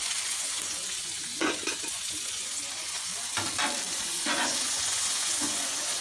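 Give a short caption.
Food sizzling on a flat-top griddle while a perforated stainless-steel spatula scrapes and clacks against the cooktop, scooping up fried potato rounds. The sizzle is a steady hiss, broken by repeated sharp metal scrapes.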